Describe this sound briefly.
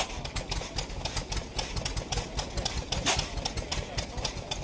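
Vintage single-cylinder flywheel stationary engines running: a rapid low chugging.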